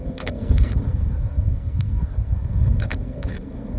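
Low, uneven outdoor rumble in an open field, with a few faint clicks from handling the camera and its filter holder.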